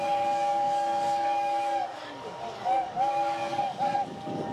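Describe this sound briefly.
A chorus of steam whistles from the saddle-tank locomotive Kilmersdon and the rally's steam engines, several pitches sounding at once in long overlapping blasts, greeting a passing steam-hauled train.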